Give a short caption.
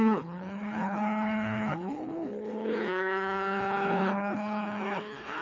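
Domestic cattle mooing.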